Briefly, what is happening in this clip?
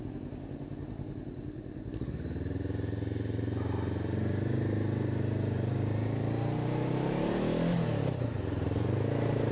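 Honda CB500X parallel-twin engine pulling steadily uphill under wind rush.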